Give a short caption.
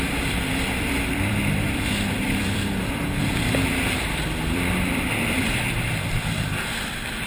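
Sea-Doo personal watercraft engine running at speed, its pitch rising and falling as the throttle changes, over a rush of water and wind.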